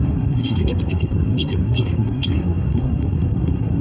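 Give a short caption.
Bald eagle calling: four bouts of rapid, high, piping chirps, each bout a quick run of short notes. A steady low rumble runs underneath.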